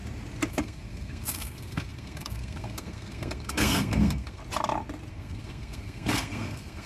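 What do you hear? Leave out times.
Plastic clicks and snaps as a screwdriver pries at the casing of a wired wall thermostat.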